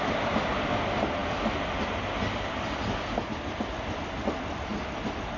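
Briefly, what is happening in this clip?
Express train hauled by a WAP-4 electric locomotive running through at speed, its coach wheels clattering over the rail joints in a regular clickety-clack.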